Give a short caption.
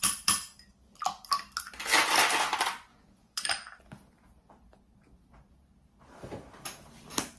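A metal stirrer clinking and rattling against a drinking glass of beer as it is stirred: a run of sharp taps.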